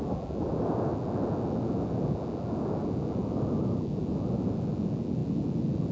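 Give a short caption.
Wind buffeting a camcorder's built-in microphone.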